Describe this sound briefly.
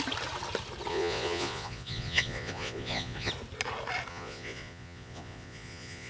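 Birds calling and chirping, with sharp metal knocks and the hiss and splash of rice being spooned into a pot of boiling water.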